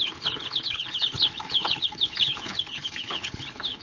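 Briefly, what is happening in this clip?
A brood of young chicks peeping continuously.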